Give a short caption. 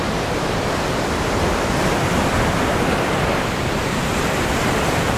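Ocean surf breaking and washing over a sandy beach.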